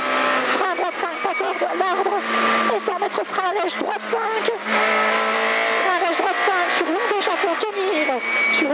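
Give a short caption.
Peugeot 106 F2000 rally car's four-cylinder engine at full throttle, heard from inside the cabin, its revs rising and falling through gear changes, with frequent sharp clicks and knocks.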